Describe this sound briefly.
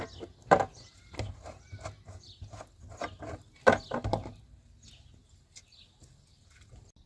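Plastic water jerrycans being handled, knocking and clattering irregularly.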